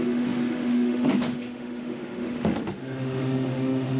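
Walk-in freezer door being opened: two sharp clunks about a second and a half apart over a steady mechanical hum. The hum changes tone after the second clunk.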